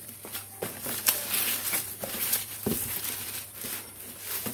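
Packing wrap rustling and crinkling as a hand digs a wrapped porcelain dish out of a cardboard box, with a few soft knocks against the box.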